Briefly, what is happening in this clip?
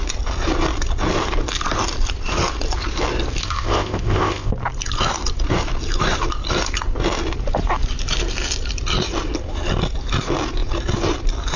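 Close-miked crunching of frozen flavoured ice being bitten and chewed: a dense, continuous run of cracks and crunches as the hard ice breaks between the teeth.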